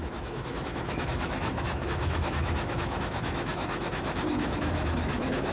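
Oil pastel rubbed across paper in quick, even back-and-forth strokes while colouring in an area; a faint, steady rubbing.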